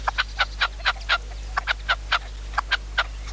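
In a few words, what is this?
partridge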